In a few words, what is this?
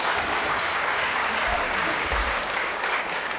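applause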